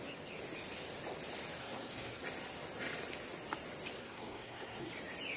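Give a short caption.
A steady, high-pitched drone of insects, unbroken throughout, with only a few faint soft clicks beneath it.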